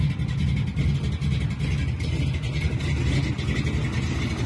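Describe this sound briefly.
1977 Monte Carlo's 468 big-block V8 running steadily and loudly, a deep, fast-pulsing exhaust note.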